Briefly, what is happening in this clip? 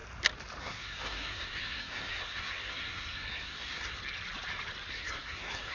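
A spinning rod and reel casting and retrieving a lure.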